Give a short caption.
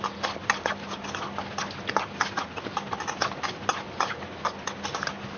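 Metal spoon and hand tossing sauced chicken wings in a stainless steel mixing bowl: many light, irregular clicks and clinks of the spoon against the bowl, with soft wet handling of the meat.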